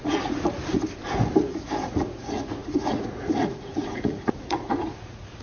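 Hand screwdriver backing an old screw out of the wooden chair seat: a run of short scrapes and creaks as the screw turns in the wood, with a sharp click near the end before it stops.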